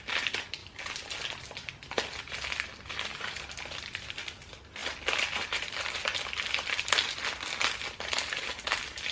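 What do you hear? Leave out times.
Plastic snack wrapper crinkling and crackling as it is handled and pulled open.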